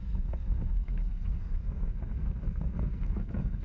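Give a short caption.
Power Racing Series electric race car at speed, heard from its onboard camera: wind buffeting the microphone as a steady low rumble, with scattered rattles and knocks from the car.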